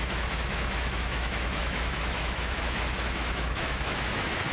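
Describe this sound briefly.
Compressed air hissing steadily out of an air tank's opened drain valve, blowing out a spray of water: the tank has collected a lot of condensate.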